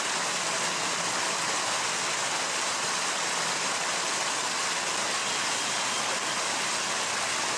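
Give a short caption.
Running water of a stream, a steady, even rush that does not change.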